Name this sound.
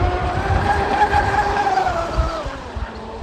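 RC boat motor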